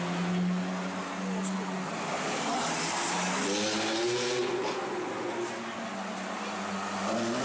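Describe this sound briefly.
Ferrari sports car engines running and revving as the cars drive past one after another.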